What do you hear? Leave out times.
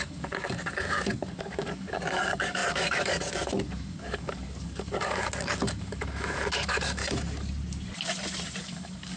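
A machete blade being sharpened by hand, rubbed again and again against a hard edge: rasping scrapes of metal in uneven runs of strokes.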